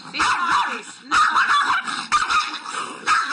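Small dogs yapping and whining excitedly in short bursts, about one a second.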